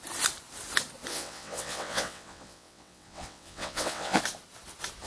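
A rake scraping through leaves and ground litter in short, irregular strokes, with a quieter pause around the middle.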